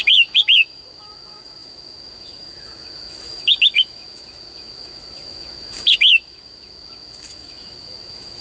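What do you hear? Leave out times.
Female red-whiskered bulbul calling in a cage.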